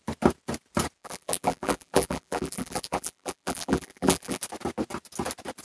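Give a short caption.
Pigeons pecking grain off a wooden board.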